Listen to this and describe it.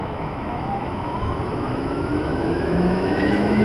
Sound effects > Vehicles
Tram00050664TramDeparting
Tram departing from a nearby stop. Recorded during the winter in an urban environment. Recorded at Tampere, Hervanta. The recording was done using the Rode VideoMic.
field-recording, transportation